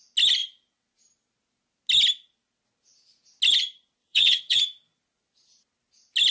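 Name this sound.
budgerigar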